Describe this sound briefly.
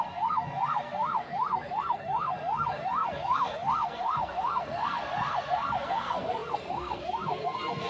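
Vehicle siren in a fast yelp.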